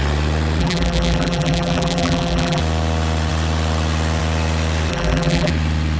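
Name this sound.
aircraft engine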